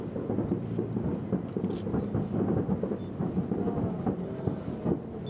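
Distant aerial fireworks bursting in quick succession over a harbour: a continuous low rumble of many overlapping booms and crackles.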